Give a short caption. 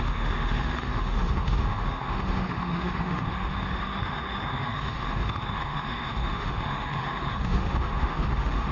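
Onboard sound of a TM 125 cc two-stroke KZ2 shifter kart engine at race pace, loud and continuous, its pitch rising and falling through the corners.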